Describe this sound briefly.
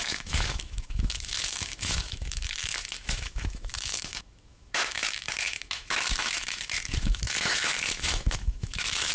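Crunchy slime being squeezed and broken apart by hand: continuous crackling and crunching with many small pops.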